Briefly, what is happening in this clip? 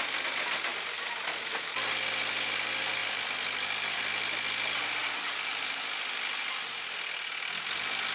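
Heavy diesel engine running steadily at idle. Its note jumps abruptly to a new steady pitch a few times.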